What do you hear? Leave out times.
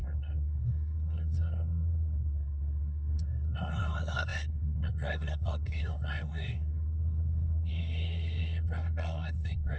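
Car engine and road drone heard from inside the cabin while driving, a steady low hum that shifts in pitch a few times. A voice is heard over it.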